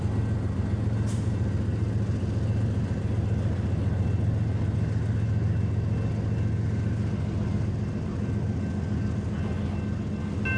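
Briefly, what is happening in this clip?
Diesel freight train passing with a steady low engine rumble.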